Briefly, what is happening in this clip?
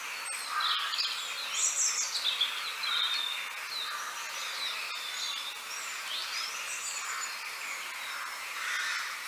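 Outdoor ambience with birds calling.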